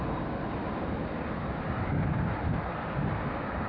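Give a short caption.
Boeing 747-400 jetliner's four turbofan engines running steadily at taxi power: a dense jet rush with a thin high whine, slowly getting quieter as the aircraft turns away.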